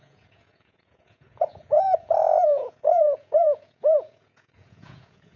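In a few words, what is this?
spotted dove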